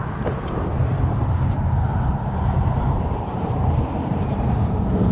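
Steady low outdoor rumble with no clear events.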